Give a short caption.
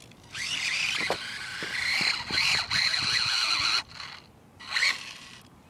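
Micro 1/24-scale Losi RC truck's small electric motor and gears whining at high pitch, rising and falling with the throttle. It comes in bursts.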